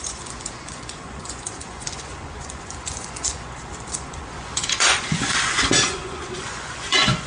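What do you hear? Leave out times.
Metal tweezers ticking and clicking against a spoon, dish and the bench while a small frozen foil sample packet is folded closed.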